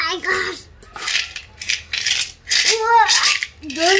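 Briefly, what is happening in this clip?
A young girl's high-pitched wordless vocalising.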